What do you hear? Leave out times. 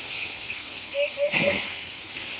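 Birds calling in the bush.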